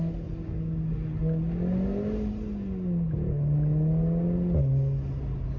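Volkswagen Golf R Mk7's EA888 2.0-litre turbocharged four-cylinder, fitted with an open cone intake, pulling hard and heard from the cabin with the windows open. The engine note rises, dips briefly, rises again, then falls sharply about five seconds in as the revs drop, with a rush of intake air over it.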